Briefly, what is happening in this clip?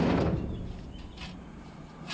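Scraping and knocking of a hard object being moved.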